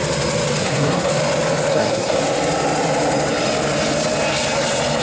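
Soloy turbine-converted Bell 47 helicopter flying past with a sling load, its turbine engine and rotor running steadily and loudly.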